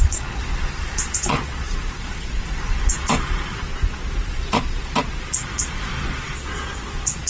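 A smouldering fibre tinder bundle being handled and folded around its ember: a few faint, sharp clicks and crackles, spaced a second or so apart. Faint, very short high bird chirps come and go behind them.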